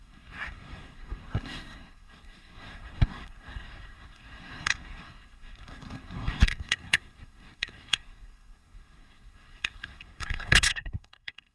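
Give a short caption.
Handling noise as a landed rainbow trout is dealt with on a gravel shore: scraping, rustling and scattered sharp knocks.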